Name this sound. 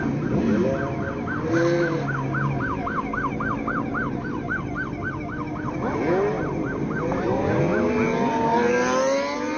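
police siren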